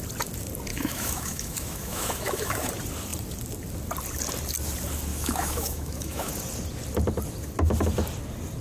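Kayak paddling: the paddle blades dip and splash, and water drips off them, with scattered small clicks. There is a louder cluster of splashes and knocks about seven and a half seconds in.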